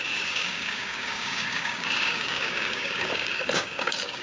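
Battery-powered Trackmaster toy trains running on plastic track, their small motors whirring steadily, with a few sharp clicks and knocks near the end.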